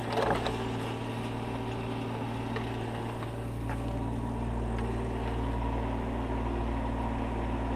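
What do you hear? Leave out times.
Kubota U25 mini excavator's diesel engine running steadily under load as it digs and loads earth.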